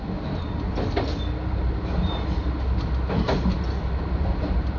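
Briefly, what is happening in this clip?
Isumi 350 diesel railcar running along jointed track.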